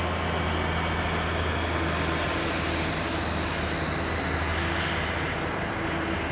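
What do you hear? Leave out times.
Airbus A320 jet engines running at low taxi power.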